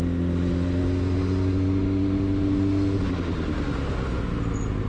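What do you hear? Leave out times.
Yamaha Fazer 600's inline-four engine running under a rider. It holds a steady note.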